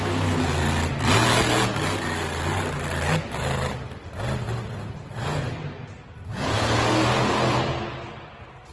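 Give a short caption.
Monster truck's V8 engine revving hard in repeated bursts, the pitch climbing and falling with each stab of the throttle as the truck drives around the dirt track.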